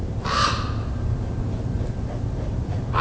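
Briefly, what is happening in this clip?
A crow-family bird cawing: about a dozen short, harsh caws, singly and in pairs.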